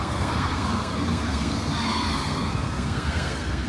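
Road traffic on a wet city street: a car passing, its tyre noise on the wet road swelling and fading over about two seconds above a steady low traffic rumble.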